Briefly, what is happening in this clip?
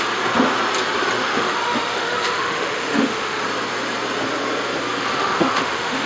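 LG canister vacuum cleaner running with a steady whooshing noise over a low hum as its floor nozzle is pushed across the floor.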